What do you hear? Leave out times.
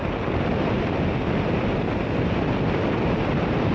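Steady rushing wind noise buffeting the microphone of a camera moving along a road, with no engine tone audible.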